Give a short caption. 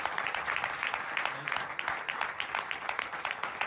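Small audience applauding: many hands clapping at once, with separate claps standing out.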